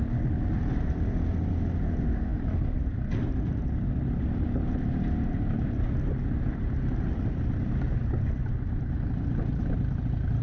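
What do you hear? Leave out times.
Junior dragster's single-cylinder engine running steadily as the car rolls along, a dense low rumble on the on-board camera.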